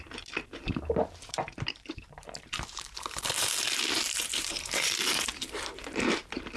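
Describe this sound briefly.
Close-miked crunching and chewing of crispy breaded fried chicken, with dense crackling of the crust as it is bitten and chewed.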